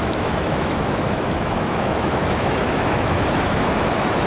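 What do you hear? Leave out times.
Sea surf washing against a rocky shore.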